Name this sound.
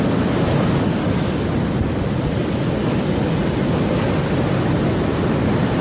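surf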